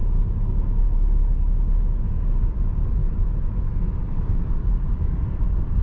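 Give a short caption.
Steady low rumble of road and engine noise from a car being driven, with several brief rushing swells over it.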